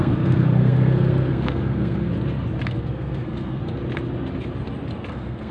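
Low rumble of a motor vehicle's engine, loudest at the start and fading away over the next few seconds, with light taps about once a second.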